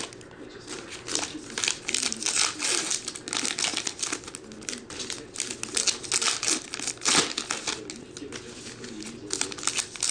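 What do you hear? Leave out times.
Foil trading-card pack wrappers being torn open and crinkled in the hands, an irregular crackling and rustling with a few short pauses.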